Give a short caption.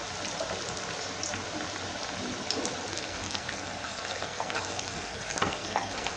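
Battered sweet potato bondas deep-frying in hot oil: a steady sizzle with scattered crackles and pops.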